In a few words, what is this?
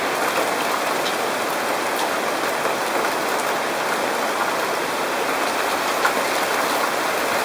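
rain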